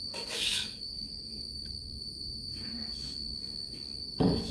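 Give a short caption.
A metal spatula scrapes and stirs fried rice in a metal wok.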